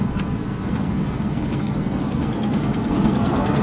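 Steady low rumble of a car engine idling, heard from inside the cabin, with a few faint clicks.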